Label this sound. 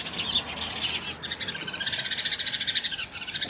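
birds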